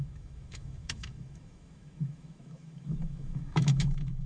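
Sharp knocks and clicks on a bass boat's deck as a just-landed bass is handled and unhooked, loudest near the end, over a steady low hum.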